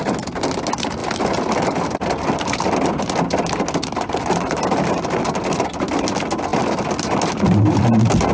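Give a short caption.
Hail coming down hard: a dense, rapid clatter of small hailstones striking the pavement.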